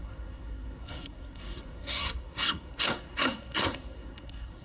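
A series of short, sharp knocks on wooden boards, about two or three a second, the last three the loudest, as a board is fixed onto a wooden chicken house.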